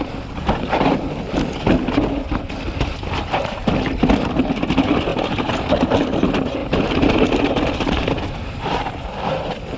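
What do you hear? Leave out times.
Mountain bike descending rocky singletrack: tyres rolling and crunching over loose stones, with frequent sharp knocks and rattles from the bike as it hits rocks.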